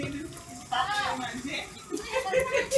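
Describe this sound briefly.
Children's voices chattering and calling out in a group.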